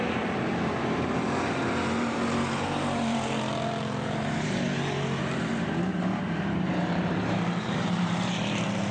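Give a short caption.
Hobby stock race cars running at racing speed around a dirt oval, several engines at once in a loud, steady drone.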